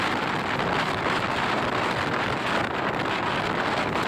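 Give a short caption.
Steady rush of wind and road noise from a Bajaj Pulsar 220 motorcycle riding at highway speed, even and unbroken throughout.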